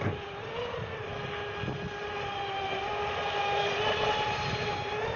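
Traxxas Spartan radio-controlled speedboat running flat out over choppy water, its electric motor and propeller giving a steady high whine whose pitch wavers slightly and rises near the end.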